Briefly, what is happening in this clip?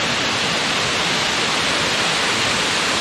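A waterfall's steady rush of falling water.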